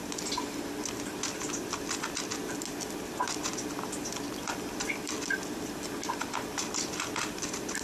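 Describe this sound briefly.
Cockatiels eating from their food cups: irregular quick clicks and small taps of beaks cracking and picking at seed, over a steady hum.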